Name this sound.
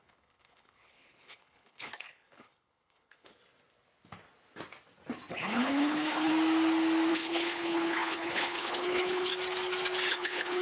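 shop vacuum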